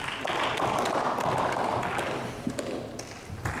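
Scattered applause and sharp taps in a large hall, thinning out as it dies away.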